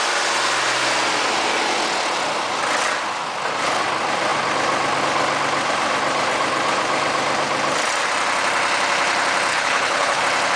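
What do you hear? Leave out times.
Deutz F3L912 air-cooled three-cylinder diesel of a Ditch Witch 5110 trencher tractor running, its engine note stepping up and down a few times.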